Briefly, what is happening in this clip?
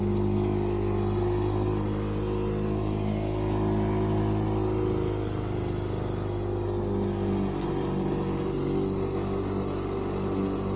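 1979 Lawn-Boy R7268 push mower's two-stroke F-100 engine running while cutting grass, a steady note whose pitch dips slightly now and then.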